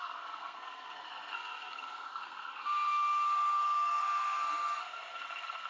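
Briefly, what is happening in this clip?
Sound-fitted Hornby Class 08 shunter model playing its recorded diesel shunter engine sound through a small speaker.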